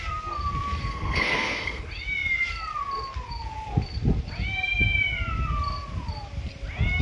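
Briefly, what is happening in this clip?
A cat yowling (caterwauling).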